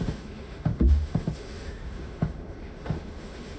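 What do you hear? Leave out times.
Scattered light knocks and clicks of hands working on the fuel filter of a narrowboat's diesel engine.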